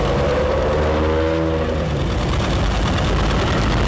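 Fishing boat's diesel engine running loud and steady as the boat passes close by, its note shifting briefly about a second in.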